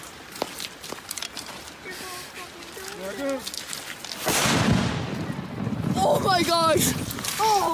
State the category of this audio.
Sound effects > Natural elements and explosions